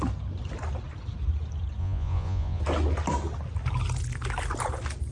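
Shallow creek water trickling, with a few sharp splashes from wading, about a third of half a second in and twice around two and a half seconds in.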